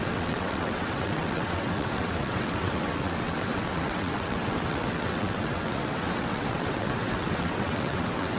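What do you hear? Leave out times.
Mountain stream flowing steadily: an unbroken, even wash of water sound.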